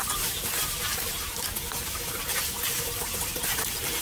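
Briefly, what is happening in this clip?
Outdoor ambience on a rain-wet street: a steady low rumble with many small sharp ticks and taps scattered irregularly.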